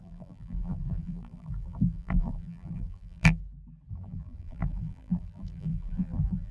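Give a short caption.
Low, uneven rumble of a small boat at sea, with a few sharp knocks.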